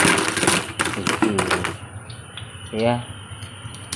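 Crisp fried horn-plantain chips tipped from a wire strainer into a plastic bucket: a dense rattle that dies away in the first half second, then a scatter of sharp clicks as the last chips drop.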